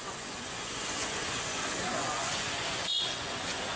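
Roadside street sound: steady traffic noise with people talking, and a short high-pitched tone about three seconds in.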